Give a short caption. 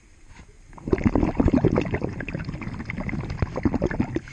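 Scuba diver breathing through a regulator underwater.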